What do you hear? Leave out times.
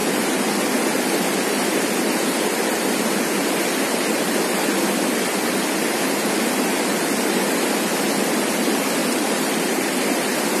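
Fast river current rushing steadily over rocks and shallow rapids, a continuous even wash of whitewater with no breaks.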